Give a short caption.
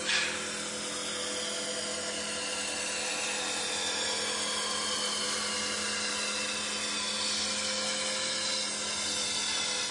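CNC wood-turning lathe running: a high-speed router spindle cuts a spinning wooden rod over a steady motor hum, with whining tones that slowly fall in pitch.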